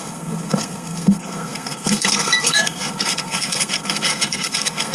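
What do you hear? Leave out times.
Ratchet spanner clicking in quick runs as a bolt beside the starter motor is worked, with single sharp metal knocks in between.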